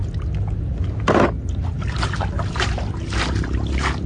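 Water splashing: a toy bus drops into a plastic tub of water with one loud splash a little over a second in, followed by four smaller splashes and sloshes as a hand moves in the water.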